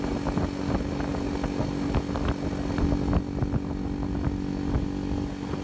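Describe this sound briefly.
Yezdi motorcycle's engine running steadily at cruising speed on the highway, with wind buffeting the handlebar-mounted microphone.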